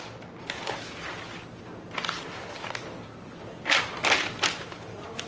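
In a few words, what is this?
paper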